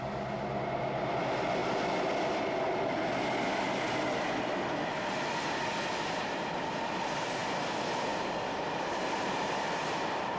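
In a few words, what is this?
freight train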